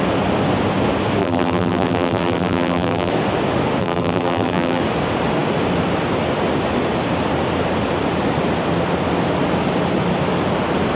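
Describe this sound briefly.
Steady rush of water pouring over a low spillway, an even hiss that does not let up.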